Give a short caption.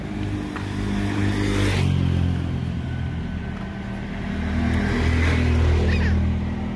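Motor vehicle engines passing close by on the street.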